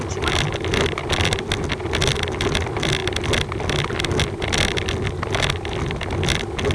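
Wind and road noise buffeting the microphone of a camera carried by a road cyclist riding in a group: a steady low rumble with rapid flutters throughout.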